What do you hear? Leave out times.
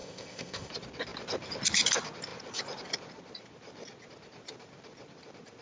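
Scissors snipping through towel and denim cloth.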